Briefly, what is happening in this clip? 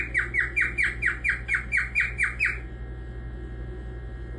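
Grey cockatiel calling.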